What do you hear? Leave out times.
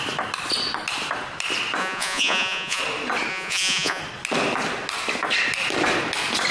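Table tennis rally.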